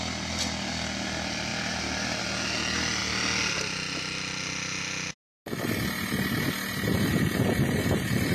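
Small four-stroke petrol engine of a walk-behind rice transplanter running steadily. After a short break it runs on louder and more unevenly, with a choppy rumble underneath.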